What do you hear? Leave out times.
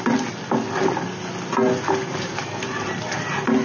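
Wooden spatula stirring and scraping a thick masala paste with yogurt around a kadai, giving irregular scrapes and knocks over a steady low sizzle of frying. The yogurt is being fried into the masala.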